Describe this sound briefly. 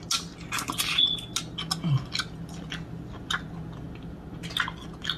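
Close-up eating sounds of boiled crawfish: chewing and mouth smacks, with sharp clicks and crackles of the shells being cracked and peeled by hand.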